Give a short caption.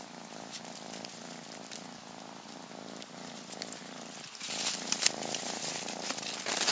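Kitten purring close to the microphone, a faint steady rumble with a couple of brief breaks.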